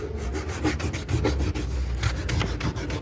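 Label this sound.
paper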